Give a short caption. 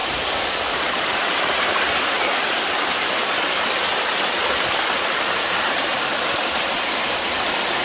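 Steady rush of running water from the Wedenbach, a small limestone tufa brook that falls in cascades.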